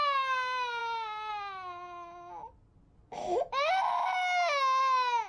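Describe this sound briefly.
A baby crying in two long wails with a short break between them, each wail sliding down in pitch as it fades.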